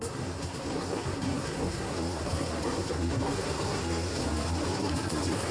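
Water gushing steadily from a tube well's concrete outlet standpipe into its trough, with a constant low hum under it. It begins less than half a second in, after a brief falling tone that is cut off abruptly.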